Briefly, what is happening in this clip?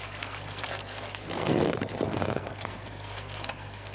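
Aluminium foil rustling and tongs clicking against a frying pan as a steak is turned over, with faint sizzling from the pan.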